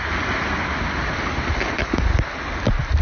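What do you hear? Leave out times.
Sea water lapping and splashing against an inflatable kayak, with wind noise and a dozen or so sharp knocks and slaps scattered through it.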